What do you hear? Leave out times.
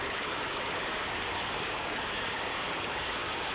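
OT-64 SKOT armoured personnel carrier's Tatra V8 diesel engine running steadily under way, very loud, heard from on top of the hull through a phone's microphone.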